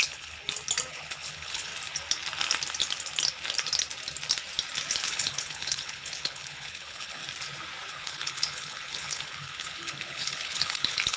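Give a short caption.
Methi (fenugreek) bhaji batter deep-frying in hot oil in a wok: a dense sizzle with many sharp pops and crackles.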